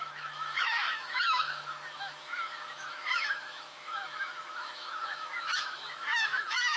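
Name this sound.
geese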